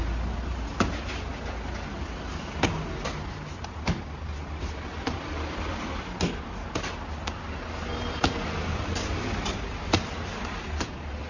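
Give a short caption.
Steady low rumble of a working bakery kitchen.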